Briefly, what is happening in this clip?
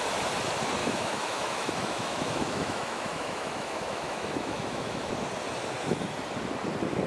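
Muddy floodwater rushing down a swollen ravine and through a road culvert, a steady rush of water, with gusts of wind on the microphone.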